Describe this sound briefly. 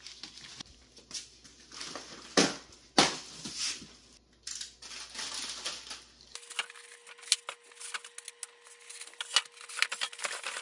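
Irregular knocks, clicks and clatters of furniture parts being handled during flat-pack assembly.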